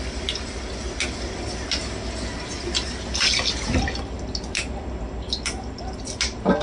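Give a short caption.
Kitchen tap running into a steel bowl of kangkong in a stainless steel sink as the leaves are rinsed.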